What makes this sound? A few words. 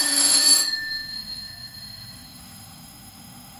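telephone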